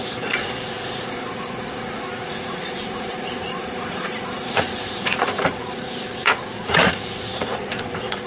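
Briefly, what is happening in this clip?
Irregular clicks and knocks of an aluminium heatsink, circuit board and screwdriver being handled on a workbench while an audio amplifier is taken apart, in small clusters now and then. A steady hum runs underneath.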